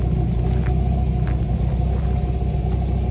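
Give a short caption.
The 2004 Dodge Viper's 8.3-litre V10 idling steadily.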